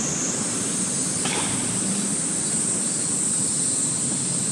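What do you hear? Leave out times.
Steady outdoor city ambience.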